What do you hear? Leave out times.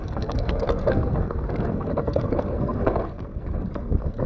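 Mountain bike descending a rocky, gravelly singletrack: wind rushing over the camera microphone, with tyres rolling over loose stones and frequent clicks and clatters from the bike jolting over rocks.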